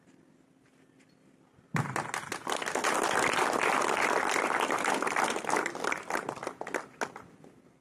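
A group of people applauding, starting suddenly about one and a half seconds in, swelling, then dying away over the last few seconds. The applause greets the national flag unfurling at the top of the pole at a flag hoisting.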